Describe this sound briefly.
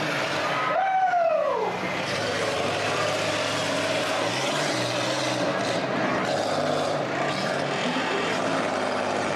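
Several demolition derby cars' engines running at once, revving up and down in overlapping bursts.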